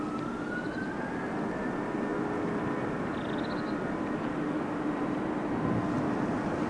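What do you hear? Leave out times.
Airbus A321-213 with CFM56 turbofans on landing approach.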